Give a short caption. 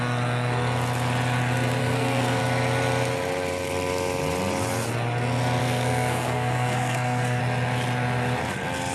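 Gas string trimmer engine running at high throttle, dropping in pitch and revving back up several times as the throttle is eased and squeezed while edging grass.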